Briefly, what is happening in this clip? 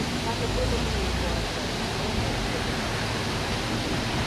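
Steady rushing hiss of a plaza fountain's water jets, with people talking indistinctly in the background.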